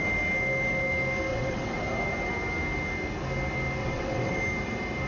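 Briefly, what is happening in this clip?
Label printing machine with UV, laminating and die-cutting units running: a steady mechanical hum with a constant high whine over it.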